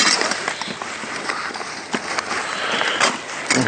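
Light clicks and rustling of camping gear being handled, with a stainless steel cup being packed.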